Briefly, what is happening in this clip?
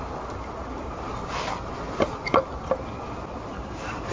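Cut logs knocking against each other as they are laid and stacked into a criss-cross log-cabin pile on the ground.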